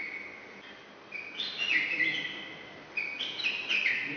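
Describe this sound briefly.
Recorded bird call played back from a museum display's speaker at the push of a button: clear whistled notes, one long held note.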